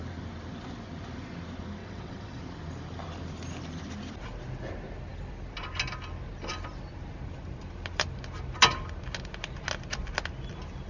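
A screwdriver tip clicking and scraping inside the slider-pin bore of a 2013 Suzuki Alto's front brake caliper as the old grease is dug out. The sharp metallic clicks are scattered and come thickest in the second half, over a low steady hum.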